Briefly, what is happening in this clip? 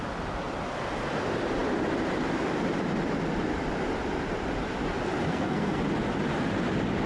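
Ocean surf washing up on the beach.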